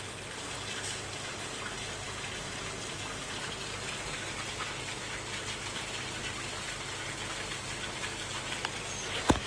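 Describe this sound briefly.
Steady rain falling on leafy garden plants: an even hiss with a few sharper drip taps.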